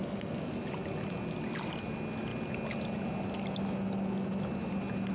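Small waves lapping against the bank, with wind on the microphone and a faint low steady hum underneath.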